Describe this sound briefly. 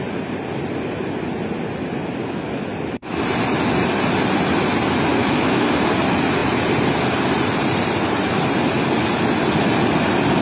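Steady rushing of the Trishuli River in flood, its flow risen and running high and muddy.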